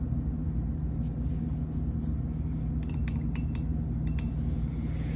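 A handful of light clinks and taps, bunched between about two and a half and four seconds in, as a paintbrush and hard painting dishes are handled, over a steady low hum.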